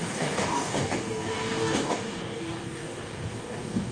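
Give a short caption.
A Meitetsu electric train, a 3500-series and a 3100-series set coupled together, running past with its wheels clacking over the rail joints in repeated pairs of clicks.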